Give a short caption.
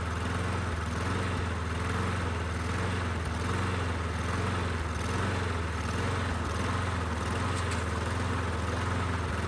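Toro Recycler's Briggs & Stratton lawn mower engine being pull-started on its newly replaced carburetor: a few short cranking pulls.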